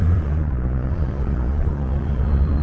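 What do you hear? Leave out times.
Street traffic.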